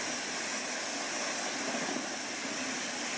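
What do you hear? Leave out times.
A train passing on the railway.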